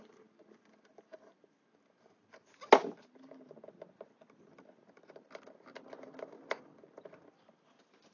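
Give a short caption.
Light scattered handling noises at a workbench as glue is squeezed onto a veneer patch and a clothes iron is set down on the wooden top to heat it: small taps, scratches and rustles.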